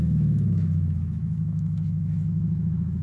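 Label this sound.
car engine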